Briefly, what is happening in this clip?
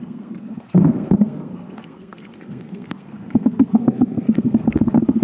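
Muffled underwater rumbling and sloshing of water around a submerged phone camera while snorkelling.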